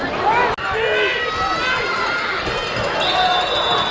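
Football crowd and players shouting and cheering, many voices overlapping, with a brief steady high tone near the end.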